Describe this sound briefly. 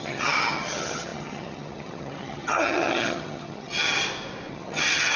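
A man breathing forcefully through a set of barbell back squats.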